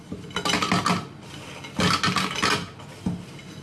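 Cream-O chocolate sandwich cookies being dropped a few at a time into an empty plastic blender jar: light clattering clicks in three clusters, about half a second in, about two seconds in, and near the end.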